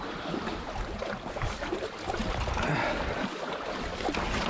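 Wind rumbling on the microphone by the shore, with a rustling swell about three seconds in and two sharp clicks near the end, typical of handling gear.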